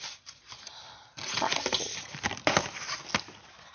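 Pen packaging crinkling and rustling as it is handled, with a few sharp clicks among it; it starts quietly, gets louder about one and a half seconds in, and fades near the end.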